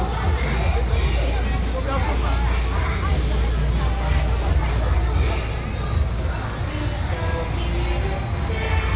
美猴橋, 信義區仁壽里, Keelung City - Festival
Festivals, Walking on the road, Variety show, Keelung Mid.Summer Ghost Festival